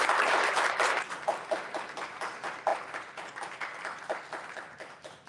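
Audience applauding, loud at first and then dying away gradually into scattered single claps near the end.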